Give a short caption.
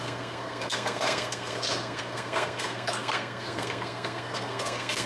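Irregular clatter and knocks of cookware and utensils being handled on the stovetop.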